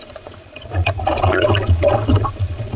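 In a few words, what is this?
speared fish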